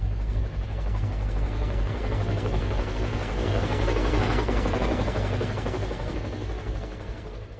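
Helicopter flying over: a low rumble with fast, even rotor beats that grows louder to about four seconds in, then fades away.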